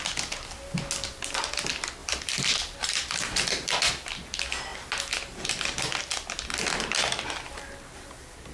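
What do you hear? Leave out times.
Shiny plastic packaging pouch crinkling and rustling as it is handled and unwrapped, in quick irregular crackles.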